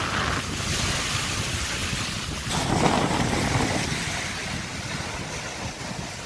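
Sea waves breaking and washing over a rocky pebble shore, swelling loudest at the start and again about three seconds in, with wind rumbling on the microphone.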